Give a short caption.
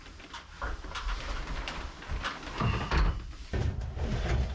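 Irregular knocks and bangs of carpentry work.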